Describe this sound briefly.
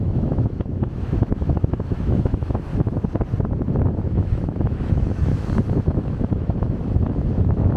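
Wind buffeting the microphone over the steady rush of a cruise ship's churning wake below.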